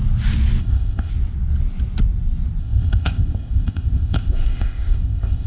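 Pieces of split hardwood knocking together as they are gathered up: a few sharp knocks, over a steady low rumble.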